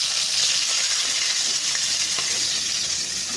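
Tilapia pieces frying in hot oil in an iron karahi, giving a steady sizzling hiss. A few faint scrapes and taps of a spatula come in the middle as the fried fish are lifted out of the pan.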